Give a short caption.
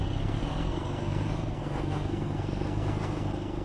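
Aveta RangerMax Explorer 130 cub-style motorcycle's engine running steadily while riding a dirt track, heard close up from the rider's position.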